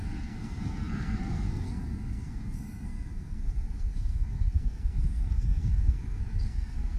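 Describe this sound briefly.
Road traffic, cars passing along a street over a steady low rumble.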